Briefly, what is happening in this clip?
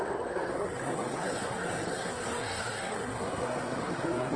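Steady airport apron noise around a parked Boeing 747-8F freighter during cargo handling: a constant broad drone with a thin high whine over it and a few brief swells of hiss.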